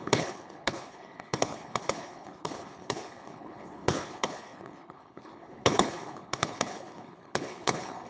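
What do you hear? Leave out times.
Aerial firework shells bursting in a rapid, continuous string.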